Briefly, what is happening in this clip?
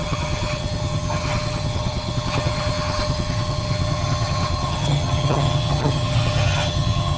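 Electric hair clippers running with a low, steady buzz as they shave a head down to the scalp, with short irregular scratchy sounds over the hum.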